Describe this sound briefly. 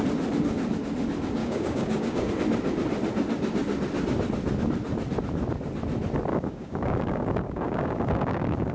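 Steam-hauled passenger train running along the line, heard from an open carriage window: the carriage wheels run steadily on the rails, with wind at the window.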